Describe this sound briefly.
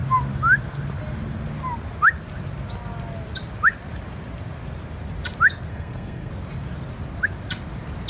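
A flock of helmeted guineafowl giving short, sharp rising chirps, dozens of them at irregular intervals, some louder than others, over a steady low rumble.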